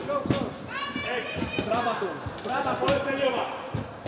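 Men shouting ringside over a kickboxing bout, with a few sharp thuds of gloved punches and kicks landing, one near the start, one about a second in and one about three seconds in.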